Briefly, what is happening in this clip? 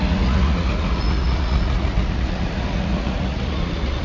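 Street traffic with motor-vehicle engines running close by: a steady low engine hum over road noise.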